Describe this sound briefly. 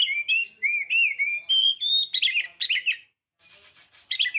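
Young Oriental magpie-robin singing: two long phrases of rapid, varied whistled notes with a short break between them.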